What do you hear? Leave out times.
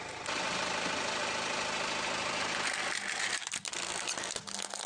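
Car engine running and tyres rolling slowly over concrete as the car drives over plastic toy vehicles. Clusters of sharp cracking and snapping of plastic break out several times as the toys are crushed.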